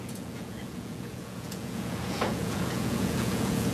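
Low, steady rumble of lecture-hall room noise that grows slightly louder toward the end, with a faint knock about two and a half seconds in.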